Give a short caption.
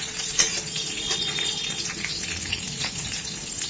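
Green chillies and whole spices sizzling and crackling in hot oil in a metal kadhai while a flat spatula stirs them.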